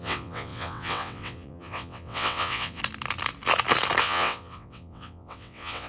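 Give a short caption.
Plastic candy wrapper crinkled and crumpled between the fingers.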